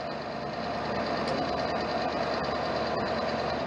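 A steady, even mechanical running noise with no clear pitch, holding one level throughout, with a few faint clicks.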